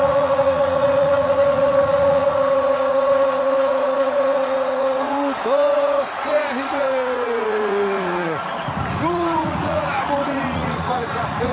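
A male football commentator's goal cry: a long 'Gooool' held on one steady note for about five seconds, then wavering and falling in pitch as the call runs on, over background crowd noise.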